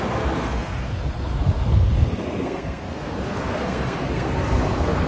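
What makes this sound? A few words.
ocean waves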